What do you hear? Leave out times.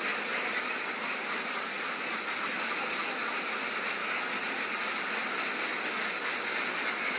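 Steady loud mechanical din of machinery running in a caged duck house, an even hiss-like noise that holds without a break.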